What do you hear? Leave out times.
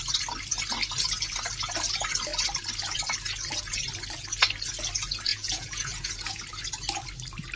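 Water running and splashing steadily.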